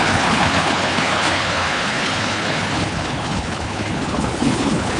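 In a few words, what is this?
ocean waves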